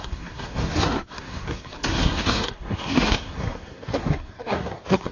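Irregular crunching and scraping on hard-packed snow, about one burst every half-second to second, as snowshoes shift and a snow shovel is handled, with jacket fabric rustling and rumbling close to the microphone.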